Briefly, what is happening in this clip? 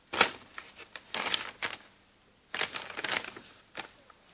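A sheet of letter paper rustling and crinkling in several short bursts as it is handled and unfolded.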